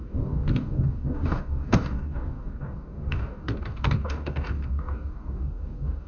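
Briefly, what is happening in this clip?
Computer keyboard being typed on: irregular keystroke clicks, some in quick runs, over a low steady hum.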